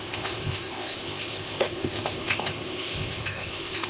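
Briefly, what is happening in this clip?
Chopped ginger and onion sizzling in hot oil in an aluminium pot while a metal spoon stirs and scrapes them, with scattered clicks of the spoon against the pot. A steady low hum runs underneath.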